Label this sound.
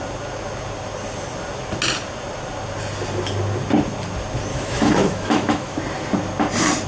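paint palette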